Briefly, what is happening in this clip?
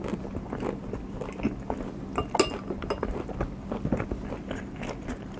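Close-up eating sounds of cold ramen noodles being slurped and chewed.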